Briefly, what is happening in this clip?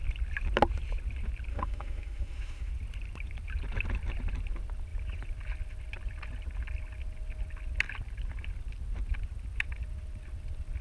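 Water washing against a small electric spearfishing float and wind buffeting the camera microphone as the float moves across the water: a steady deep rumble.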